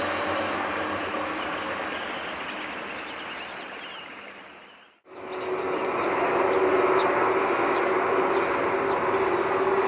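A train running, its rail and running noise a steady rumble that fades out about halfway. It then fades back in with a steady hum and light bird chirps.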